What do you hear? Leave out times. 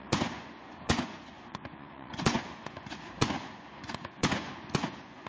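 Many fireworks going off in quick succession.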